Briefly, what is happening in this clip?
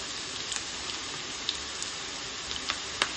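Egg-and-cracker-breaded morel mushrooms shallow-frying in hot oil in a cast-iron skillet.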